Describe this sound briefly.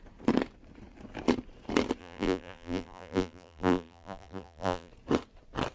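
Hard ice chunks coated in matcha powder crunched and chewed close to the microphone.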